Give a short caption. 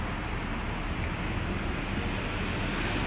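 Steady road-traffic noise from cars on the road below: a continuous even rush with no distinct events.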